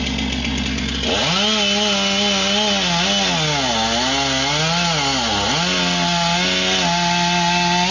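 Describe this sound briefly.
Two-stroke gas chainsaw cutting a notch into a palm trunk.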